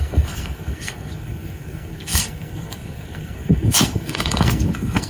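Long-haired Chihuahua stirring and climbing out of a plush donut bed: soft rustling and scuffling, with one short, sharp sneeze about three and a half seconds in, followed by a flurry of small scuffles.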